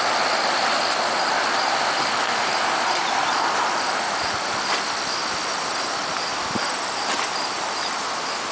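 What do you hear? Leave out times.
Footsteps on gravel with a scattering of sharp clicks, over a steady high-pitched insect trill.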